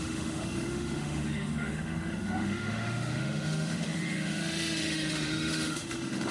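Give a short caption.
Several car engines from demolition-derby sedans revving up and down over one another, their pitch rising and falling constantly as the cars drive and ram each other. Voices can be heard under the engines.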